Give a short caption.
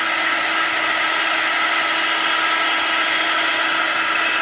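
Handheld craft heat gun blowing steadily with a constant motor hum, drying paint on a wooden egg.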